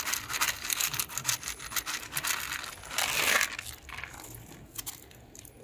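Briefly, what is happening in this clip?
Cat eating wet food from a foil tray: irregular chewing and smacking clicks.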